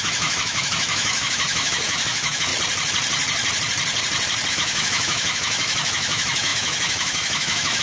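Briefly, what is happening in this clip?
Homemade air pump running: a 12 V, 300 rpm DC gear motor whirring steadily as it drives a syringe plunger back and forth through a wire crank, giving a fast, even pulsing. It is pumping air into a balloon.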